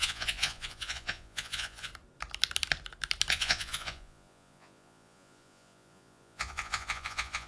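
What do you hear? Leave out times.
Fast touch-typing on a YC66 keyboard with lubed Cotton Candy light tactile switches and Artifact Noir keycaps: a rapid stream of keystrokes at about 114 words a minute.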